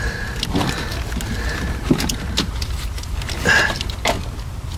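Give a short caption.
Scattered light clicks and knocks with a few brief squeaks: hands working a plastic O2 sensor wiring connector onto its flat metal retainer tab in an engine bay. A steady low hum runs underneath.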